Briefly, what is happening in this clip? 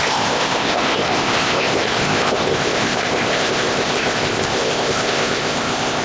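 Mountain stream tumbling in small cascades over moss-covered rocks: a steady rush of running water.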